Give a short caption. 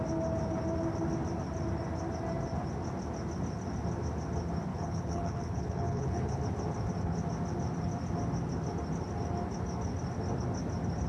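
Crickets chirping in a steady, rapid high-pitched trill, over a low background rumble with a faint hum.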